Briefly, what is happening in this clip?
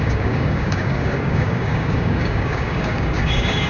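Steady low rumble of street traffic, with faint light clicks of a knife cutting through watermelon flesh and rind.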